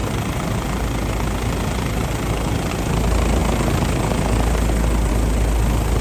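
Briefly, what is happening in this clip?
MD Helicopters MD 530F hovering: the steady sound of its turboshaft engine and five-blade main rotor.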